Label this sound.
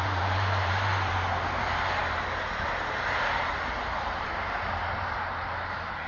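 road traffic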